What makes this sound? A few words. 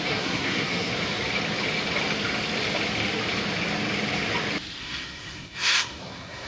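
aquarium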